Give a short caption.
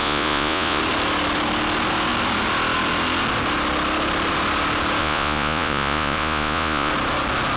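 Four-stroke single-cylinder enduro motorcycle engine running while riding, heard loud and close from a camera mounted on the bike.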